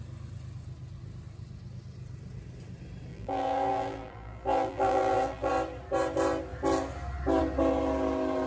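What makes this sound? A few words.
train horn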